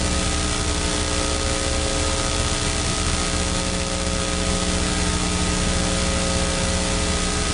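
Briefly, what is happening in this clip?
Steady electrical hum with hiss, and no other sound.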